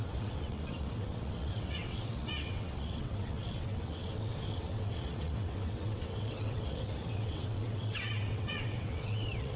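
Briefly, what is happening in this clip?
Insects chirping in a steady, high-pitched outdoor chorus, with scattered short chirps over it and a low hum underneath.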